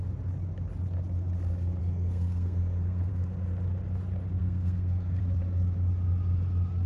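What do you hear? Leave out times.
Rice combine harvester's diesel engine running steadily under load while it cuts paddy, a low drone with a fast even throb.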